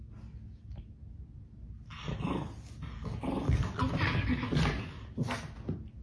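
Small Chihuahua-type dog growling and barking at a larger dog in a string of short bursts, starting about two seconds in.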